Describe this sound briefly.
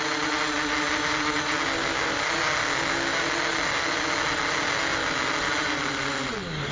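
FPV racing drone's electric motors and propellers whining, the pitch rising and falling with throttle as it flies.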